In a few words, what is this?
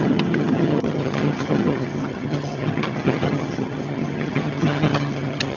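train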